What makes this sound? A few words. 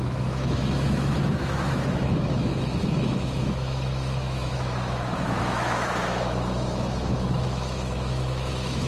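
diesel locomotive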